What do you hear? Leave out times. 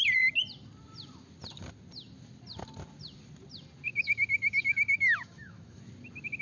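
Sirtu (common iora) singing: repeated short bursts of rapid high chirps and trills, many slurring downward.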